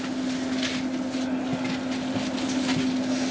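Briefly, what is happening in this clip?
Roslagsbanan X10p electric commuter train standing at a platform, its equipment humming on one steady tone, with scattered knocks and clicks inside the carriage.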